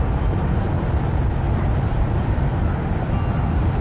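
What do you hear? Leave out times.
Wind buffeting the microphone: a steady, unbroken low rumble.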